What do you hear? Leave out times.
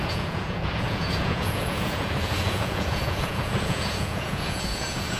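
Train rolling past on the rails, a steady rumble with faint, thin high squeals from the wheels coming and going.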